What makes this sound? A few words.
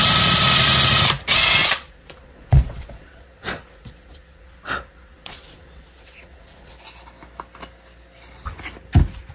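cordless drill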